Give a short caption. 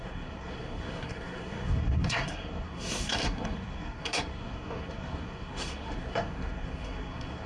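Hand tools clinking and knocking against the metal mounting hardware of a motorcycle's rear fender and tour-pack bracket. The taps are scattered.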